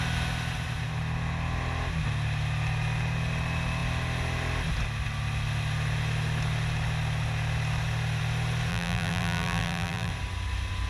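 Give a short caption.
Yamaha MT-09 Tracer's inline three-cylinder engine running under way, heard from a camera mounted on the bike. The engine note steps in pitch several times.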